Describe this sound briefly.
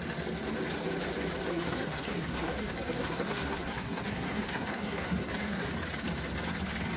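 Single-shaft shredder (ARP EZ 100) running under load, its toothed rotor chewing through material with a loud, steady grinding drone.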